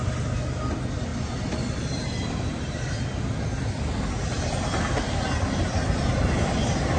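Double-stack intermodal well cars loaded with containers rolling past on the rails: a steady rumble of steel wheels on track, growing a little louder in the second half.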